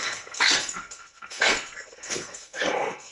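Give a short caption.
Small dogs barking in play: about six short, sharp barks and yips.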